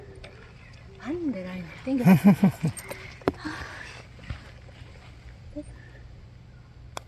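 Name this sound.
golf putt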